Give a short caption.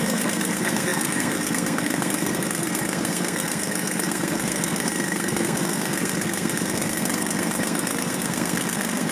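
Gasoline engine of a 40% giant-scale Yak-54 model aeroplane idling steadily on the ground.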